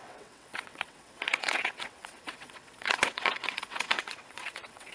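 Plastic-foil snack bag crinkling as it is handled and cut open with scissors, in irregular crackly rustles from about a second in, with a few sharp clicks.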